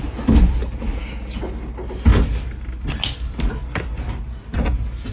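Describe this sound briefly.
Hands working a scratch-off lottery ticket on a clipboard while a marker draws across it: scattered knocks and short scraping strokes.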